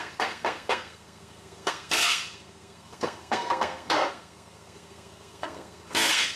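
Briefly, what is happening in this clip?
Workshop tool sounds from aluminium frame assembly: clusters of sharp taps and knocks, broken by short loud bursts of noise.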